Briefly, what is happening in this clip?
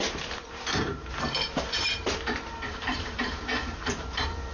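Irregular metal-on-metal clanks and clinks of steel tools against a bench vise as a hot damascus bar is clamped and an adjustable wrench is set on it for twisting.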